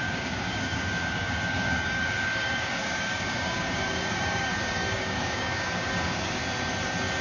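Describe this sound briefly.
The Shockwave semi truck's three jet engines run with a steady high whine and hiss.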